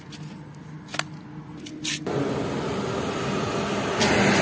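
Highway traffic noise: a passing vehicle's engine and tyre noise building up and growing steadily louder over the last few seconds, after a brief break near the start.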